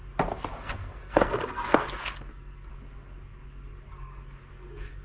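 A large fixed-blade knife, its sheath and cardboard packaging being handled on a glass tabletop. A knock comes about half a second in, then a cluster of clinks and rustles between one and a half and two and a half seconds, then quieter handling.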